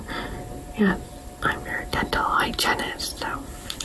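A woman whispering softly close to the microphone, with a briefly voiced word at the start and another about a second in.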